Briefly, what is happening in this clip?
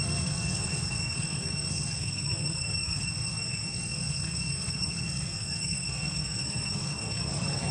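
Cicadas droning in one steady high-pitched tone, with a low rumble beneath.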